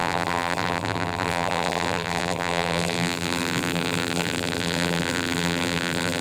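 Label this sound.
truck engine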